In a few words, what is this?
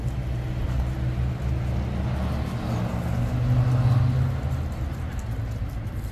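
vehicle engine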